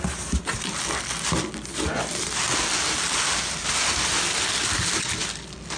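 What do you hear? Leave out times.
A cardboard box being opened by hand and the plastic bubble wrap inside crinkling as it is pulled aside.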